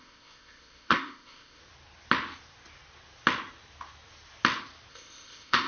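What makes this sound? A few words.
bouncing ball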